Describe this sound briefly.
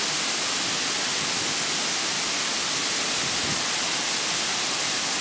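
Large waterfall crashing onto rocks at close range.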